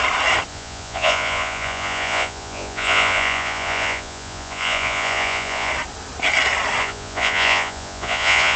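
Rhythmic scraping of a hand tool worked back and forth over a rough surface, about eight strokes, each half a second to a second long, with short pauses between.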